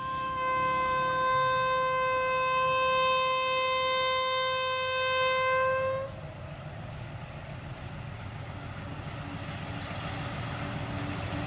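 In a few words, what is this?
train horn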